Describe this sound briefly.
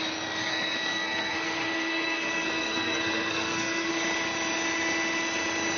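A vintage Hoover F4225 shampoo polisher's electric motor runs at a steady speed, spinning its brushes on a wet, shampooed surface, with a steady whine.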